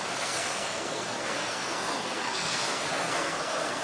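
Electric 2WD RC short course trucks racing on a dirt track: a steady hiss of motors and tyres with no single standout event.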